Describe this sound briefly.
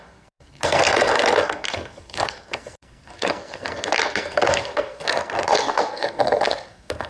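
Plastic bags of frozen fruit crinkling as they are picked up and handled, in irregular bursts with short pauses.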